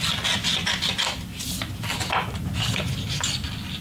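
Scissors cutting through a sheet of sublimation print paper: a run of short snips, two of them louder about one and two seconds in.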